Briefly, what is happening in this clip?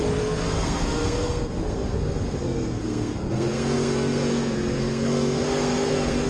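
Street stock dirt-track race car's V8 engine heard from inside the cockpit, running hard lap after lap.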